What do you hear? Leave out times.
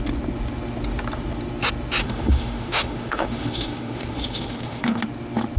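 Thin plywood parts of a small wooden case being handled and fitted together on a workbench: light taps, clicks and scrapes of wood on wood and on the bench.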